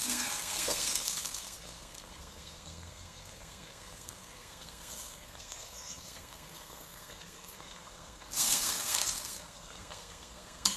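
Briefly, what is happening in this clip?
A metal ladle stirring grated carrots for gajar ka halwa in a large aluminium pot, with sharp knocks and scrapes of the ladle against the pot.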